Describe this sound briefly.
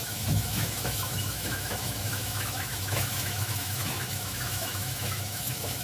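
Kitchen tap running steadily into the sink, with a few light knocks.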